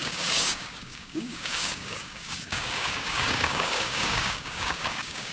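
Nylon sleeping bags and padded gear rustling as they are handled and sat on, in uneven swells of swishing.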